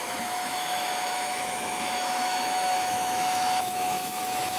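KMM cordless handheld vacuum running steadily, a rush of air with a steady whine, as it sucks small white pellets off a wooden tabletop.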